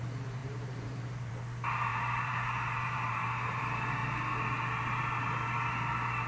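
Steady low hum under an even hiss; the hiss gets suddenly louder about two seconds in and then holds steady.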